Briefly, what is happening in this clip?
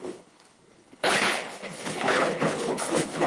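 Unpacking noise: polystyrene foam inserts, plastic wrap and cardboard being handled and pulled about, crackling and rustling with a few sharper knocks.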